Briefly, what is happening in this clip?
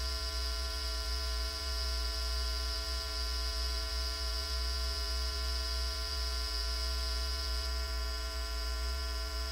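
Steady electrical mains hum with a high-pitched whine from a malfunctioning audio feed, an unchanging set of tones with nothing else in it.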